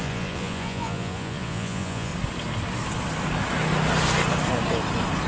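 Street traffic with a steady low engine hum, and faint voices in the background.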